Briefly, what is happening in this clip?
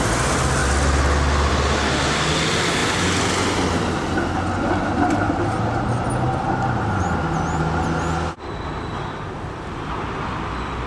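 Melbourne electric tram running past at close range, with a low hum and the rumble of its wheels on the rails.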